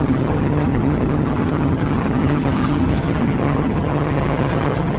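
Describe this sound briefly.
Porsche 911 Carrera S flat-six engine running at speed, its note shifting a few times as the car speeds up and slows, under heavy wind and tyre noise on an outside-mounted microphone.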